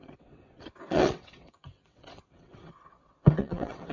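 A cardboard shipping box being opened by hand: irregular tearing, crunching and scraping of packaging. The loudest burst comes about a second in, and a quick run of louder handling strokes starts at about three and a half seconds.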